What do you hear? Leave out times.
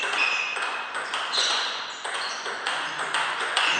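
Table tennis rallies: the ball clicking off the bats and bouncing on the table in quick back-and-forth strokes, each hit with a short high ping. There are two rallies, with a quieter stretch of a few scattered bounces between them.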